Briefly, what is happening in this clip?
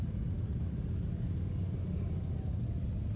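Many motorcycle engines running together, a steady low rumble with faint rising and falling revs.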